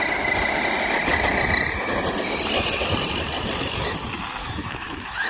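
Electric brushless motor of an Arrma Outcast 6S RC truck whining steadily under load as it tows a skater, over the rough rolling noise of tyres and skate wheels on asphalt. The sound fades over the last couple of seconds as the truck pulls away.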